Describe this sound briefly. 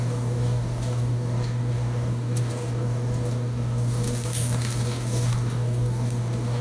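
Hot oil sizzling and crackling in a pan as fried curry leaves are lifted out with a wire mesh strainer.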